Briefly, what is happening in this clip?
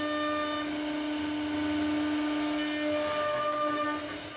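CNC router spindle running at a steady high pitch while its bit cuts a wooden bed panel, with a hiss of cutting underneath.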